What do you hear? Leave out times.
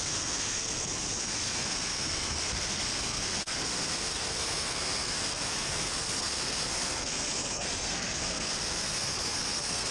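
Steady rushing roar of a river waterfall pouring into the pool below, an even noise that jumps abruptly in level a few times.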